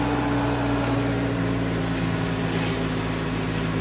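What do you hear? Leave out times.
Car heard from inside the cabin while driving: a steady engine drone with road rumble.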